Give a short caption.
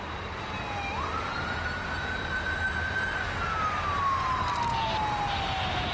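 Emergency vehicle siren wailing.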